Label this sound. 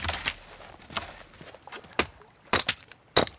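branch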